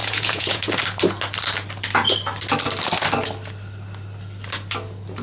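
Foil blind-bag packets crinkling and crackling as hands rummage through a bowl of them: a fast, dense run of crackles that thins out a little past halfway, with one lone click near the end.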